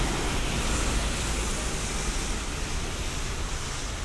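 Steady noise of traffic passing on a wet road, a low rumble under a spray-like hiss.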